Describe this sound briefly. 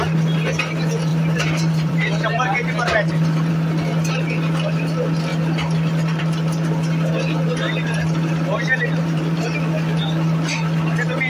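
Coconut husk shredder running steadily with a constant low drone while coir fibre is fed into its hopper, with scattered crackling over the drone.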